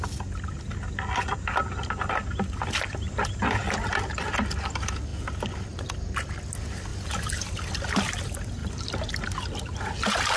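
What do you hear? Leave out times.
Water splashing and sloshing around a net fish trap and a plastic bucket as the catch is shaken from the net into the bucket, over a steady low rumble.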